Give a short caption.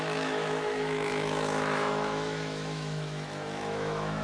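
Car engine revving hard during a tyre-smoking burnout.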